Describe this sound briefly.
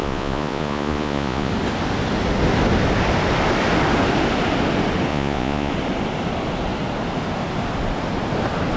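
Surf breaking and washing up a sandy beach.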